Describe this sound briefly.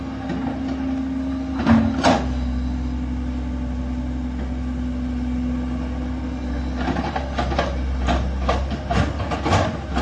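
Komatsu PC130 hydraulic excavator's diesel engine running steadily as it digs.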